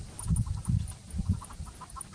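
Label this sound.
bird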